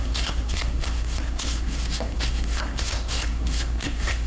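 A deck of Lenormand cards being shuffled by hand: a quick, irregular run of light papery clicks, several a second.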